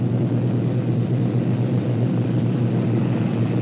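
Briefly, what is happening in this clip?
Piston engines of propeller transport aircraft running at takeoff power: a steady drone.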